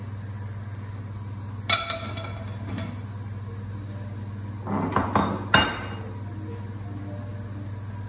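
Kitchen utensils clinking and knocking on a worktop as a knife, plate and plastic chopping board are handled: one sharp clink about one and a half seconds in, a lighter one a second later, and a quick cluster of knocks between five and six seconds, all over a steady low hum.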